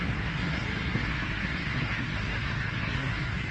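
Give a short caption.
Automatic tunnel car wash spraying a car with high-pressure water: a steady hiss of spray over a low, even machine hum.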